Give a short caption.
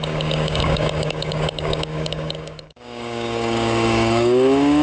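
Weight-shift microlight trike's engine and pusher propeller running at a low steady speed through several joined shots.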